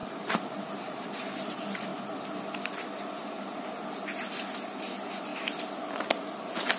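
Notebook paper being turned and handled: a few short rustles and taps over a steady hum.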